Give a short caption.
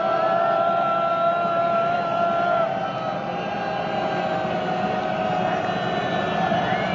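Football crowd in the stand chanting together on one long held note, with scattered shouts and whistles over it.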